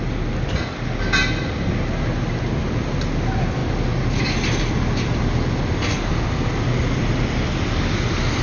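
Road traffic on a rain-wet street: vehicle engines running with a steady low rumble under a constant hiss, with a few brief clicks.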